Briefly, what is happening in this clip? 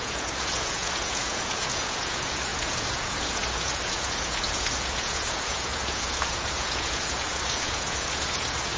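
Steady light rain falling, with low thunder rumbling underneath that comes and goes.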